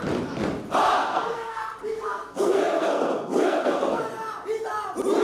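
A large group of soldiers shouting a chant in unison, in loud shouted bursts about once a second, some lines ending on a held note.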